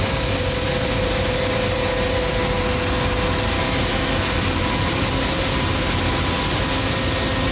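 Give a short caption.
Steady hum of a powered-up Giddings & Lewis CNC vertical boring mill.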